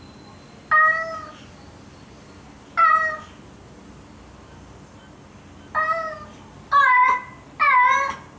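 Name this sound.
cat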